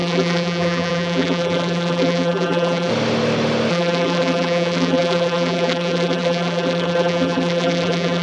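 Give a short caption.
A small plane's engine and propeller in flight, heard from inside the cabin as a loud, steady drone with a constant hum.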